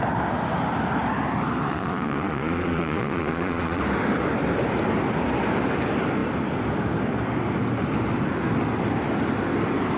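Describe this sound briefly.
Road traffic passing close by on a multi-lane bridge.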